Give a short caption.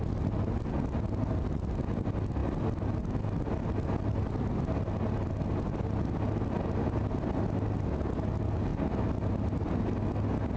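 Steady low drone of a fast ferry's engines heard on board while underway, with wind buffeting the microphone.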